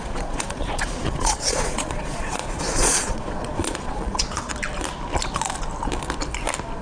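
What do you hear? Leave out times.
Close-up biting, crunching and chewing of frozen sweets, a dense run of crackling bites.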